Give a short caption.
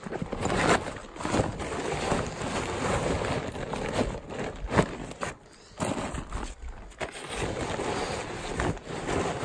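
Stiff fabric and plastic rustling and crinkling in irregular bursts, with sharp scrapes, as food-filled Hyperlite stuff pods and Mylar food bags are pushed down into an Ursack bear-resistant sack.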